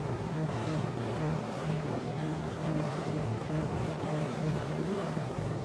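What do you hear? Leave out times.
Curtiss P-40 Warhawk and P-36/Hawk 75 piston-engine fighters flying overhead in formation: a loud, steady propeller and engine drone.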